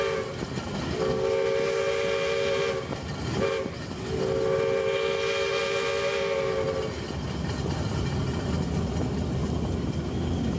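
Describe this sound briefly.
Steam locomotive's whistle sounding a few close notes together, blown in blasts: a long one, a short one.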